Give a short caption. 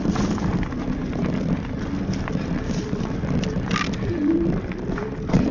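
Lectric XPeak fat-tyre electric mountain bike riding along a dirt trail: steady rolling and drivetrain noise with wind on the microphone, and a few sharp knocks and rattles from bumps in the trail.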